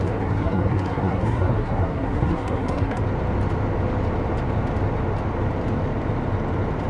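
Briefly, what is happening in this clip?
Scania K124 coach's six-cylinder diesel engine running under way, heard from inside the passenger cabin together with road noise.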